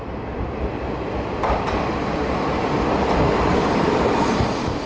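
N-gauge model train running past on the layout track. Its running noise jumps up suddenly about one and a half seconds in and drops back near the end.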